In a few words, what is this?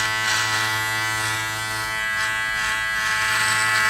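hair trimmer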